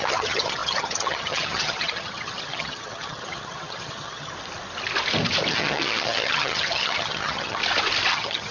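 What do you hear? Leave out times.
Water splashing and trickling around a hand in shallow water, in four bursts over a steady low hiss.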